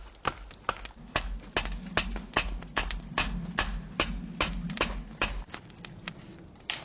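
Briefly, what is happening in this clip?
Hatchet blows on wood.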